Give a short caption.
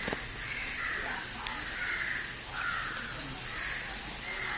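Crows cawing faintly and repeatedly, a run of short calls one after another.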